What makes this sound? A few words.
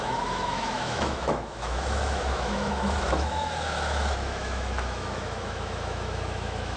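car exhaust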